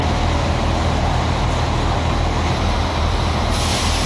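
Irish Rail InterCity Railcar diesel multiple unit pulling away from the platform, its underfloor diesel engines giving a steady low rumble. A hiss comes in about three and a half seconds in.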